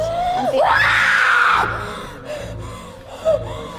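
A young woman screaming in a possession fit: a rising cry about a second in breaks into one long loud scream, with a shorter cry near the end. A low pulsing beat runs underneath.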